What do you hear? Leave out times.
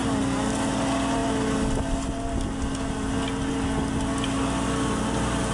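Excavator running steadily under load, powering a hydraulic dredge pump on its arm that is sucking up mud and throwing the slurry out.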